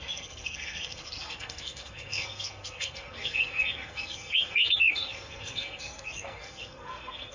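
Caged songbirds chirping in short, scattered notes, with a loud cluster of sharp calls about four and a half seconds in.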